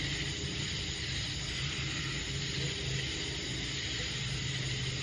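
Crickets and other night insects chirring steadily in a summer night chorus, over a low, steady rumble.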